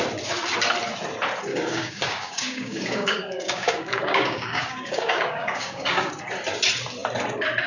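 Backgammon checkers clicking and clacking on the board as they are picked up and moved in quick succession during a fast speedgammon move, with a murmur of voices in the hall.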